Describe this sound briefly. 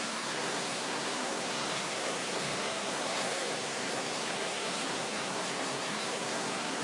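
Steady rushing of water from the splash pool's fountain jets bubbling up through the shallow water.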